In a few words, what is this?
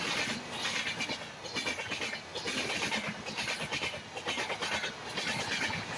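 passenger train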